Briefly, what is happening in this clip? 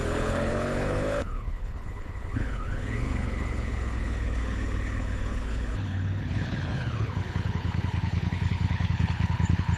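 Honda Africa Twin CRF1000L parallel-twin engine riding along in several cut-together clips.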